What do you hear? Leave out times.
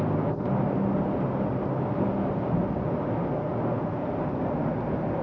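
Steady running noise of a passenger train heard from on board: a constant rumble and hiss with a steady hum underneath.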